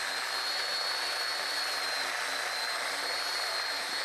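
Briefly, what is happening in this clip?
Porter-Cable 6-inch variable-speed random orbital polisher/sander running steadily with 80-grit sandpaper against the edges of a whitewood 2x6 tabletop, knocking the edges down. A high motor whine that wavers slightly in pitch rides over an even sanding hiss.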